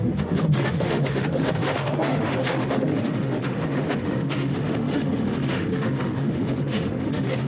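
Steady engine drone inside an airliner cabin, with frequent scraping and rubbing handling noise close to the microphone.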